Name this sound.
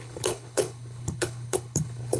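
slime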